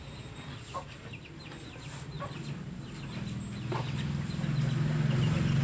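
Chickens clucking and chirping in short calls. From about halfway through, a low motor hum grows steadily louder.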